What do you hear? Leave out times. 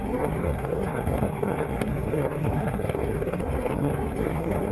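Skateboard's 3DM urethane wheels rolling fast over rough asphalt: a steady, loud rumble with a constant hum. Heard close up from under the board, beside the truck.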